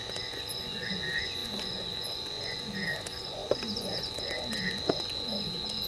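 Night chorus of insects and frogs: a steady high insect trill runs under repeated low, falling frog calls, with a few faint sharp clicks.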